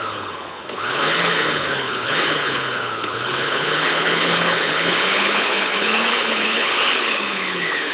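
Oster blender motor base running empty after its worn drive stud was replaced and its stuck brushes freed. The motor whine jumps up and dips as the speed buttons are pressed, climbs highest late on, then winds down and stops near the end.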